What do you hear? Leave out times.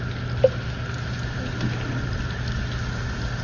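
Breaded fish fillets frying in hot oil in a cast iron skillet, sizzling with an even hiss.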